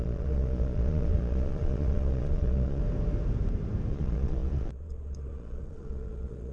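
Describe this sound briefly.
Alfa Romeo Stelvio 2.0 turbo four-cylinder heard from inside the cabin at full throttle. First it holds a steady engine drone with heavy wind and road noise near its top speed.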